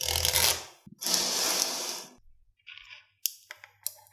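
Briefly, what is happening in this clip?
Magnetic balls clicking and rattling against each other as they are pressed, shifted and snapped into place, in dense runs of sharp clicks.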